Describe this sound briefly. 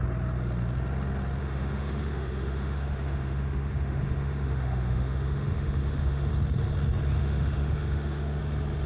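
Kubota M6040SU tractor's diesel engine running steadily under load while working a muddy paddy.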